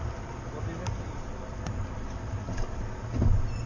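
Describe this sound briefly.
A steady low hum aboard a bass boat, with heavy footsteps thumping on its deck.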